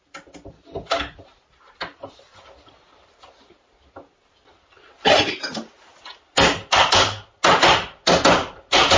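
Knocks on wooden door trim as it is worked into place: a few faint taps at first, one loud knock about halfway through, then a quick run of about nine loud knocks, roughly three a second.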